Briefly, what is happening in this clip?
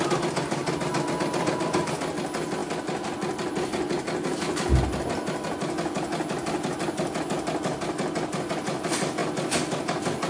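CNY E900 computerized embroidery machine stitching, its needle working in a rapid steady rhythm as the hoop carriage steps the fabric.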